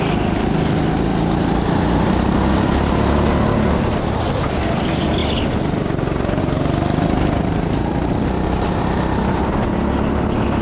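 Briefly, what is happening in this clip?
Racing kart engine heard from on board, running hard throughout, its pitch rising and falling as the driver accelerates out of and lifts into the corners.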